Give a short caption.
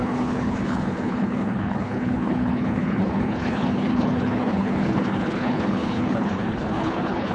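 The ferry Red Falcon's engines and propellers running as it manoeuvres at its berth.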